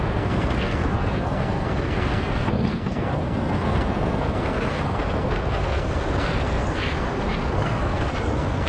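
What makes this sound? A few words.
wind noise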